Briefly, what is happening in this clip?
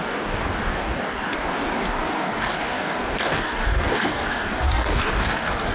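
Shallow river water rippling over stones.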